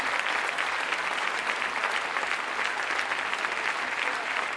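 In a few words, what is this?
audience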